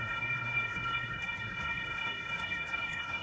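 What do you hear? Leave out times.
Railroad crossing bell ringing steadily, a rapid pulsing ring.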